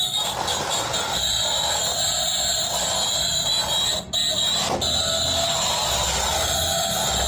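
Small DC gear motors of a toy RC truck whirring steadily as it drives across a concrete floor. The sound breaks off briefly twice, about four and four and a half seconds in.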